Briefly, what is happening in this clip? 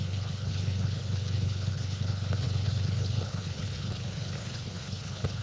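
Old optical film soundtrack noise: a steady low hum under an even hiss, with a couple of sharp clicks.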